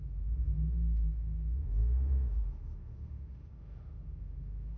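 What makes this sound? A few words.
car engine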